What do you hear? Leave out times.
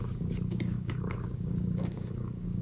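Tabby cat purring steadily while being stroked, with occasional light rustling.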